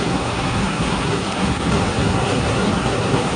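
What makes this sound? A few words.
bakery machine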